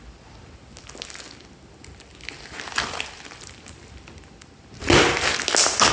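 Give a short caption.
Glossy slime with small foam beads being stretched, folded and pressed by hand: sticky crackling and popping in runs.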